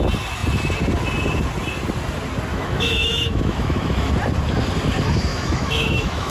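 Street traffic with vehicle horns honking in short beeps, the clearest a half-second honk about three seconds in and a shorter one near the end, over a steady rumble of wind on the microphone. A thump at the very start.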